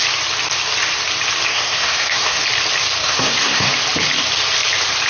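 Two masala-coated pearl spot fish (karimeen) shallow-frying in coconut oil in a pan at medium heat: a steady sizzle with faint crackles.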